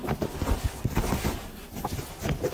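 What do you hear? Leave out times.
Sewn fabric bag pieces being handled and moved on a table: faint rustling of cloth with scattered light taps and ticks.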